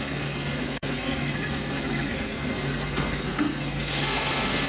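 Small drum coffee roaster running with a steady mechanical hum and a few light clicks. About four seconds in, a louder rushing hiss begins as the roast is dropped from the drum into the cooling tray.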